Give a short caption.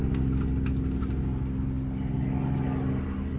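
Airbus H125 helicopter running steadily on the ground, a constant engine and rotor drone with a throbbing low end.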